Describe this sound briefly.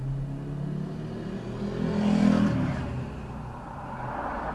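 Low road and engine rumble inside a moving car as it slows from city-street speed to a stop in traffic.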